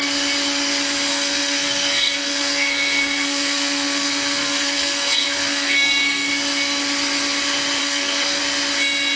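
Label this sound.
CNC mill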